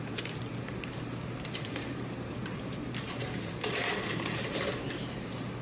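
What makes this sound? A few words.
chain strap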